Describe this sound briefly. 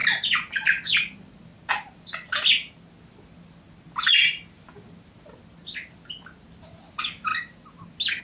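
Budgerigars chirping and chattering in short, irregular chirps.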